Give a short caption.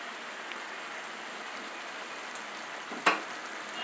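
Chicken gravy simmering in a pan with a steady sizzling, bubbling hiss, broken by a few sharp knocks against the pan, about four of them loud.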